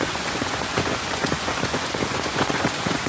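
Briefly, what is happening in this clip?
Steady heavy rain falling, a dense hiss of countless drops pattering.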